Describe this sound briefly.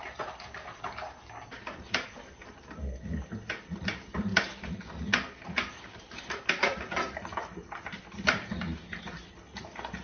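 A boxer-type dog eating boiled chicken from a stainless-steel bowl: irregular wet chewing and gulping, with sharp clicks of teeth and muzzle against the metal bowl.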